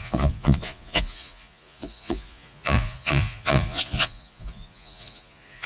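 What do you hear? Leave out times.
Steel chisel being driven into a wooden beam with repeated blows to cut a mortise.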